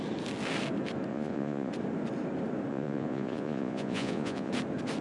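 Steady, loud airliner cabin noise: the low rush of the engines and airflow heard from a passenger seat. Brief clicks and rattles come about half a second in and again in a cluster around four to five seconds in.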